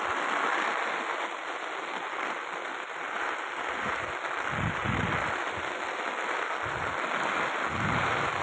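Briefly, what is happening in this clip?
Heavy monsoon rain pouring down, a steady dense hiss of raindrops splashing on a concrete terrace and a flooded street. Low rumbles come and go several times.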